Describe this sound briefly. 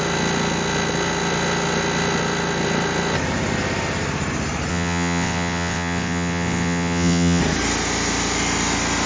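Scag zero-turn mower's Vanguard 16 HP engine running steadily.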